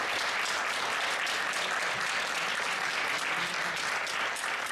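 Audience applauding: dense, steady clapping that eases slightly near the end.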